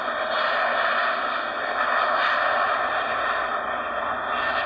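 Steady rushing jet noise from an Embraer E-Jet regional airliner's twin turbofan engines as it rolls down the runway on its takeoff run.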